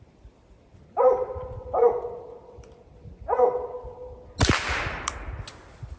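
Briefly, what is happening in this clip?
Mountain Cur barking treed at a squirrel, four barks.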